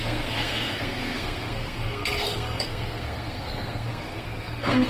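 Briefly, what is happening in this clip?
A spatula stirring and turning chunks of bottle gourd and fish in an aluminium pan, with scattered clinks and scrapes of the spatula against the pan at uneven intervals.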